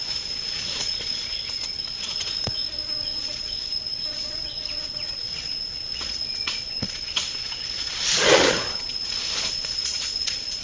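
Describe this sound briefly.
A steady high-pitched insect drone from the forest.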